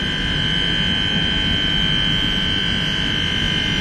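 SNCF BB 27300 electric locomotive idling under power, its electrical equipment giving a steady high whine over a low rumble.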